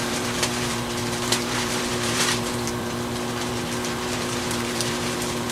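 Skutt Prodigy electric potter's wheel running with a steady motor hum, under a soft wet hiss of fingers shaping spinning porcelain clay, with a few faint clicks.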